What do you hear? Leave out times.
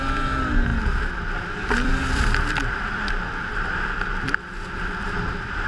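Snowmobile engine revving up and down while the sled runs through deep fresh powder, its pitch rising and falling again and again.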